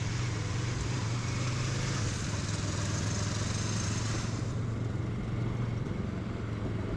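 Motorcycle engine running steadily while being ridden, with a hissing rush over it that drops away about two-thirds of the way through.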